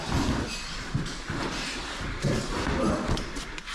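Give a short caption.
A caver working a rope with gloved hands among rocks: rustling and scraping, with scattered sharp clicks and knocks of gear and stone.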